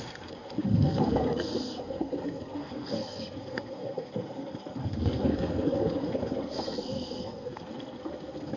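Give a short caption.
Scuba diver breathing underwater through a regulator.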